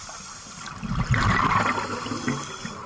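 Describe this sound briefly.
Scuba diver breathing through a regulator underwater.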